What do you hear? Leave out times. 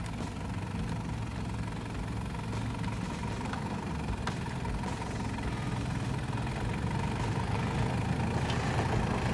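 Toyota Land Cruiser Prado 90 Series crawling over a deep rut on dry dirt, its engine running steadily at low revs, with tyres working over loose dirt and stones.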